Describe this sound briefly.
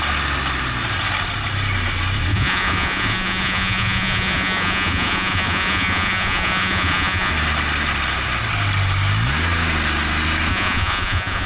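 Snowmobile engine running while riding.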